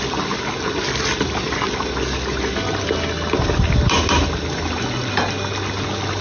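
Curry masala of onion, tomato and ground spices bubbling and spluttering in a pot as it is slow-fried, the stage where the spices cook down in the oil. A stirring spoon knocks on the pot a few times, loudest twice in quick succession about three and a half seconds in.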